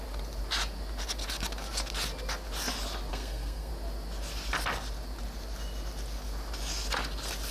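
Paper pages of a softcover photobook being turned and smoothed by hand: a series of short, soft paper rustles and swishes, the loudest about four and a half seconds in and another near the end.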